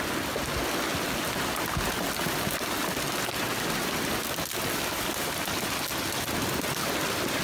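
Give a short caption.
Woody debris front of a flash flood moving down a dry wash: a steady rushing crackle of tumbling branches and logs, with many sharp clicks and snaps of wood throughout.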